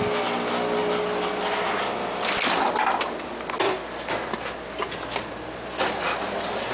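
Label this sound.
coffee machine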